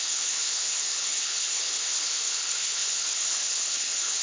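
Stain-remover powder solution in just-boiled water fizzing with a steady hiss as tiny bubbles rise and burst at the surface.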